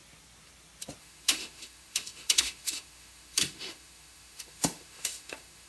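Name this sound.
dog claws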